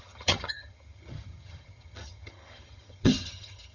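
Handling and movement noises in a small recording booth: a short sharp rustle about half a second in, then a single loud thump about three seconds in.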